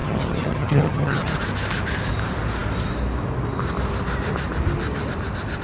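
Insect trilling in two high-pitched pulsed bursts, the second longer, at about seven pulses a second. A brief thump comes about half a second in, over a steady low background rumble.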